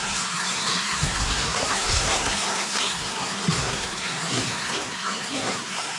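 Steady rush of running water in a cave, with a few faint knocks.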